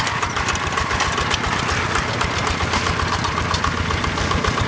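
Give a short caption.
Single-cylinder Yanmar diesel engine of a Quick G1000 two-wheel hand tractor running steadily with a fast, even beat while it pulls cage wheels and a leveling board through flooded paddy mud.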